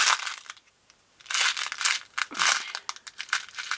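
Clear plastic bag of beads crinkling as it is handled, in several short bursts with a pause about a second in. Small clicks of beads near the end.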